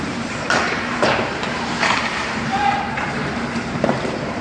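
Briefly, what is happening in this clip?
Ice hockey play on an indoor rink: skates scraping on the ice and repeated sharp clacks and thuds of sticks, puck and boards, with one louder knock late on. Players' voices call out over a steady low hum.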